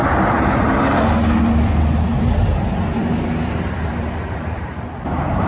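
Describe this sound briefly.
Road traffic passing: a vehicle's noise swells and fades.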